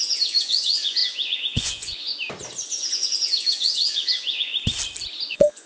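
Songbird singing: a phrase of quick chirps stepping down in pitch, sung twice about three seconds apart, with two brief knocks in between. Near the end a fast, even ticking begins.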